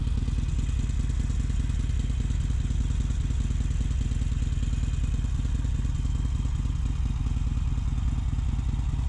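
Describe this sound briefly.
A 2019 Harley-Davidson Sportster Iron 883's air-cooled V-twin idling steadily, with no revving, as the bike creeps forward on the clutch's friction zone without throttle.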